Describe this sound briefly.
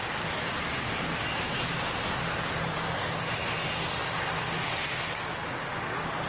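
ATR 72-600 turboprop taxiing, its Pratt & Whitney PW127M engines and propellers running steadily with a low, even propeller hum.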